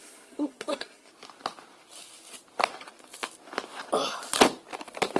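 Cardboard mailing box being handled and torn open along its tear strip: scattered rustles and knocks, with a longer ripping of cardboard about four seconds in.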